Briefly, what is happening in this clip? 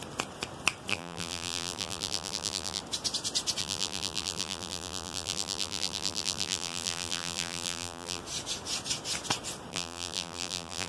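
Fast ASMR hand sounds close to the microphone: palms and fingers rubbing quickly, making a steady dry hiss, mixed with many rapid finger taps and clicks.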